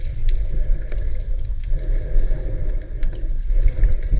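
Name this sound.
water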